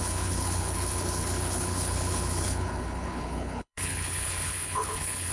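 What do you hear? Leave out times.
Arc welding on a truck axle drive spindle: a steady, loud hiss and sizzle of the arc.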